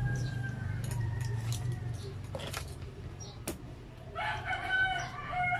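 A long, wavering animal call in the background about four seconds in, with a fainter drawn-out call at the start. Between them come a few sharp clicks of a plastic fork and fingers on a paper food box, over a steady low hum.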